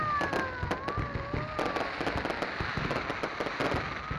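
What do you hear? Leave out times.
Fireworks display: rapid crackling bursts of shells going off overhead.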